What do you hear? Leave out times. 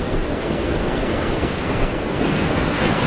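Rushing whitewater of a rapid, a dense steady hiss, with low buffeting rumble on the microphone.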